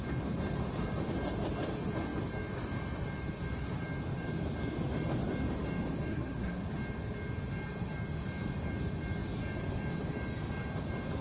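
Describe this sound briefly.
Covered hopper cars of a freight train rolling past close by, steel wheels running over the rails in a continuous loud rumble, with a steady high-pitched ringing underneath.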